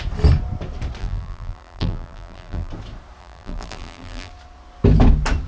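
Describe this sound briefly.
An old wooden door being handled, with irregular knocks and thumps from it and from footsteps.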